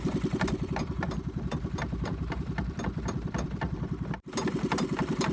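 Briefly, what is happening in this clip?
Small inboard engine of a motorized outrigger boat (bangka) running steadily under way, with a fast, even firing rhythm and two very short breaks.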